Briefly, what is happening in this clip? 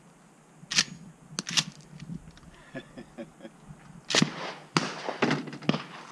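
Shotgun sounds.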